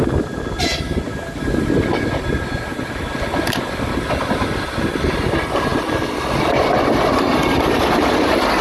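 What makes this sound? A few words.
train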